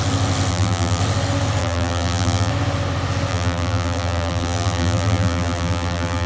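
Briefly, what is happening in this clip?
Hood 24000 log loader and slasher at work: its diesel engine runs steadily under hydraulic load, with a constant whine over the engine and some passing hiss as logs are handled.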